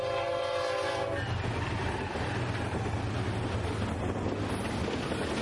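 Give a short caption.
The multi-chime air horn of a BNSF ES44DC diesel locomotive sounds the grade-crossing signal, long, long, short, long, growing louder as the train approaches.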